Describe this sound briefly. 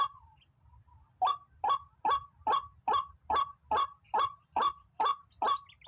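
Barred rail (tikling) calling.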